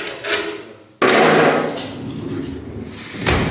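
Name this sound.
drawer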